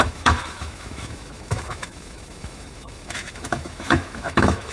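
Small plastic push-in fasteners pressed down by hand to hold an insulator panel, making a series of short clicks and knocks. The loudest two come about four and four and a half seconds in.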